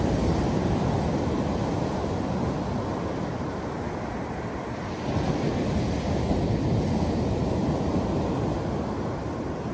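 Ocean surf: waves breaking and washing up a sandy beach in a steady rush, swelling a little louder about halfway through.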